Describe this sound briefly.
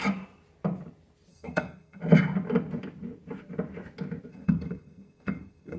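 Needle-nose pliers tightening a screw on a rod holder fixed to the side of an aluminium boat: irregular small clicks, scrapes and knocks of metal on metal, with a few louder clusters.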